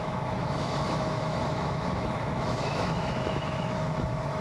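Jet aircraft engine drone in flight: a steady deep rumble with a constant whine above it.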